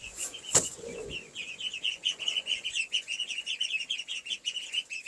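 Indian runner ducklings, two weeks old, peeping: a steady stream of rapid high chirps, with a single sharp knock about half a second in.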